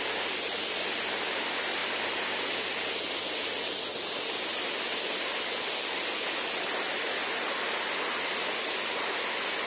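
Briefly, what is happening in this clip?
Zenith STOL CH750 light aircraft in cruise flight: a loud, steady rush of airflow over an externally mounted microphone, with the steady drone of the engine and propeller underneath.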